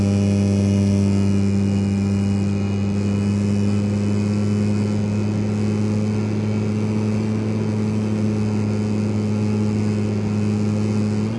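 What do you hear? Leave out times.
Brushless electric motor and propeller of an FMS 1500 mm P-47 RC warbird running at steady throttle.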